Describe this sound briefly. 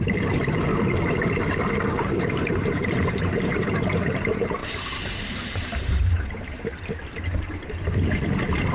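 Scuba diver breathing through a regulator underwater.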